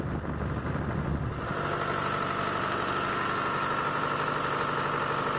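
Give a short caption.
Detroit Diesel 4-53, a turbocharged four-cylinder two-stroke diesel with a bypass blower, idling steadily with a steady high whine over the engine note.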